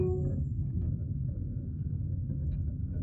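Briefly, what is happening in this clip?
Car moving slowly, heard from inside the cabin.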